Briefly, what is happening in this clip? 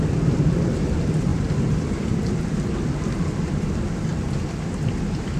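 Thunder rumbling over steady, heavy rain.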